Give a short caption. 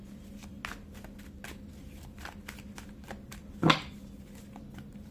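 A tarot deck being hand-shuffled over a wooden table: a fast, continuous run of soft card clicks and riffles.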